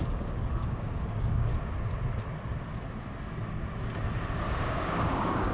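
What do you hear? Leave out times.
Riding noise from a bicycle ride: a steady low rumble of wind and road noise.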